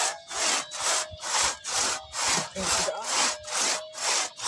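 Hand saw cutting through wood in steady back-and-forth strokes, about two strokes a second.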